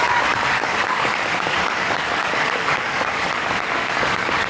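Audience applauding, with one close clapper keeping a steady beat of about four claps a second above the general clapping.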